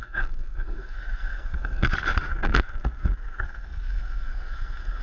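Longboard wheels rolling fast down an asphalt road: a steady low rumble with wind on the microphone and a series of sharp knocks, the loudest between about one and a half and three and a half seconds in.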